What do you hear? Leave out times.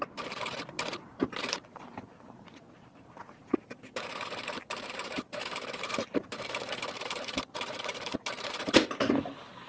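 Sewing machine stitching through leather, topstitching alongside an opened seam, with a regular clicking from the needle mechanism.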